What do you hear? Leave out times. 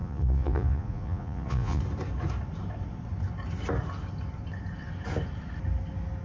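Kitchen clatter.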